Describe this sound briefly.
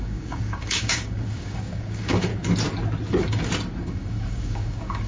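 Jindo mix dog crunching a hard stick-shaped biscuit treat.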